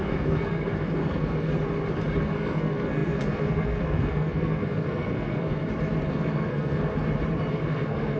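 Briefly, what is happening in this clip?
Electric trolley car running along the track, heard from inside the car: a steady hum from the traction motors over the rumble of wheels on the rails.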